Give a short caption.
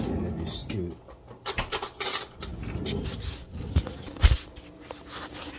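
Kitchen handling noise: scattered knocks and clatters of things being set down and moved on a counter.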